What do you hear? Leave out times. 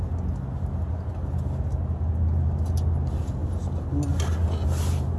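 Hand tools clinking and tapping against metal under a car.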